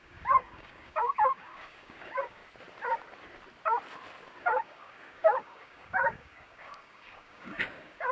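Leashed hunting hound giving short, repeated barks, about one a second with a pause near six and a half seconds in, as it follows a wild boar's scent trail.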